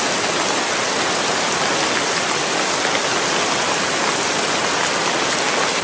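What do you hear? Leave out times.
Heavy rain falling steadily, a constant hiss of drops.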